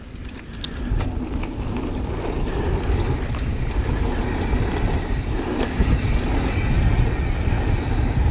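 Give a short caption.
Mountain bike descending a dirt trail, heard through an action camera: wind rushing over the microphone along with tyres rolling on dirt and the bike rattling.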